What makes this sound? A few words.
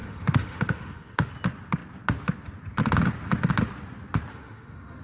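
fireworks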